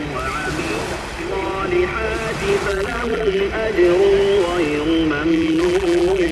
Radios on the Vltava beach
Radios on the Smíchov beach near Železniční most are being re-tuned in realtime according to sounds of Vltava - Moldau. Underwater sonic landscapes and waves of local boats turn potentiometers of radios. Small radio speakers bring to the river valley voices from very far away…